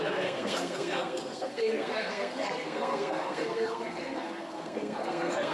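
Background chatter of many people talking at once at surrounding tables, with no single voice standing out and a few brief clicks.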